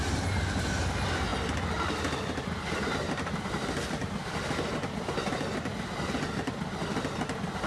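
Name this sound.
train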